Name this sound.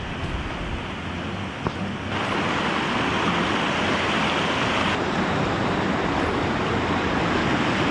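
river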